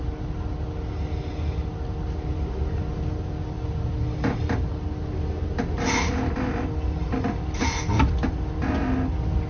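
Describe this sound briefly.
Hand-pumped vacuum oil extractor working, drawing engine oil up through a hose in the dipstick tube.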